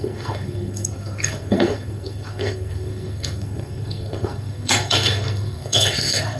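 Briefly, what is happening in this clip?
A person chewing and crunching crisp snack food close to the microphone.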